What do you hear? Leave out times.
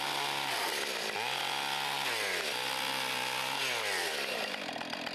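Gas chainsaw running at full throttle, cutting through a wooden board.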